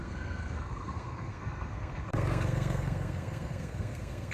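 Steady low rumble of motor traffic in an open-air market. The sound jumps abruptly louder a little past halfway, then slowly eases back.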